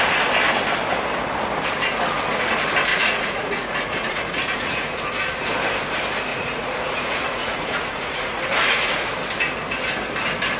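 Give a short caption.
Demolition excavator's grapple tearing at and dragging tangled steel debris.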